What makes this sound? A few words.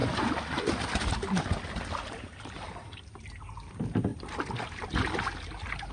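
water splashing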